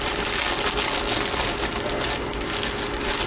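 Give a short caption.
Plastic packaging crinkling and rustling as it is handled.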